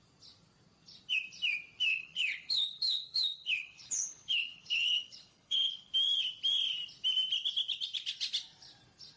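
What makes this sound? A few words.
bird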